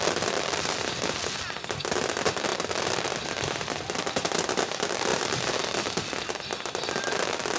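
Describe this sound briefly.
Fireworks display: a dense, continuous run of bangs and crackling.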